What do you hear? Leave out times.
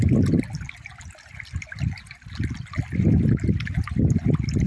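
A shallow stream babbling steadily over pebbles and stones.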